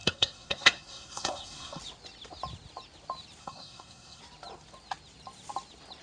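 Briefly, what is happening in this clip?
Birds chirping in a fast, steady stream of short high calls.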